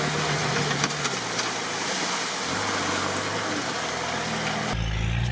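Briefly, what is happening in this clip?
UAZ off-roader on oversized mud tyres revving hard as it churns through deep mud.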